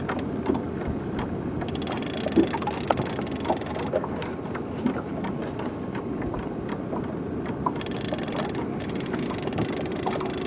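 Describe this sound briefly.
Steady low running of a small fishing boat's motor, with scattered light clicks and ticks.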